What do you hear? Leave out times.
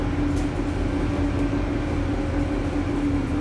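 Scania K230UB bus heard from inside the passenger saloon while under way: its rear-mounted 9-litre five-cylinder diesel and ZF Ecomat automatic gearbox running with a steady drone.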